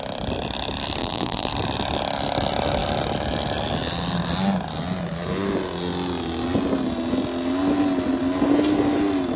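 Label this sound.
model airplane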